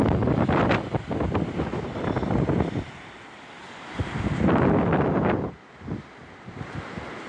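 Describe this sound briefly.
Wind buffeting the microphone in repeated loud gusts, over a steady rush of small surf breaking on a sandy beach.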